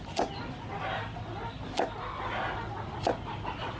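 Three sharp chops of a cleaver cutting through a carrot and striking a thick round wooden chopping block, spaced about a second and a half apart.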